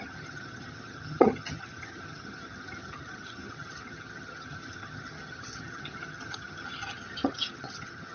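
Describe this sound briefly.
A utensil pressing and mashing apple pieces and raisins in a stainless steel pot of simmering water: scattered short knocks and splashes, about seven of them, over a faint steady high-pitched hum.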